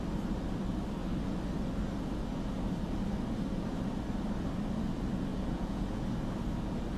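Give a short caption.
Steady low rumble of background noise, even in level with no breaks or distinct calls.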